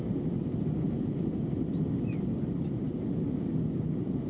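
Steady low roar of an Airbus A320 airliner's cabin in flight, the engine and airflow noise heard from a window seat over the wing as the plane descends to land.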